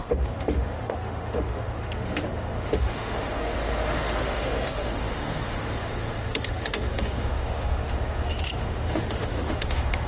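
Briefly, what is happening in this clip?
Heavy tow truck's diesel engine idling with a steady low rumble, while recovery chains and rigging are handled in a side compartment.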